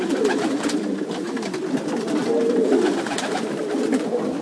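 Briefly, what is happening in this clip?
A flock of domestic pigeons cooing together, a continuous overlapping chorus of low coos, broken a few times by short sharp clatters.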